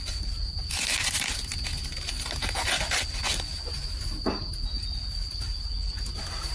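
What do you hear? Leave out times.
Footsteps on dry forest litter.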